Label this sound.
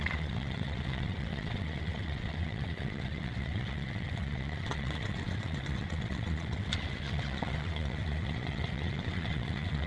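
motorcycle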